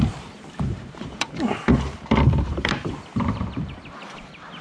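Hollow knocks and thunks of a plastic fish measuring board and gear bumping against a plastic sit-on-top kayak, several sharp knocks in the first three seconds or so.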